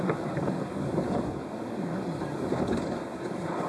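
Steady rain and the hiss of tyres on a wet road, heard from inside a moving car in a thunderstorm.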